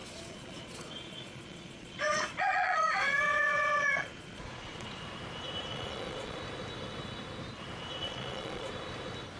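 A rooster crowing once, about two seconds in: a loud pitched call lasting about two seconds, ending on a long held note.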